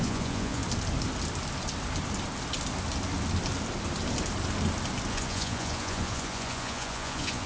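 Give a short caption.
Steady rain with many small drop ticks.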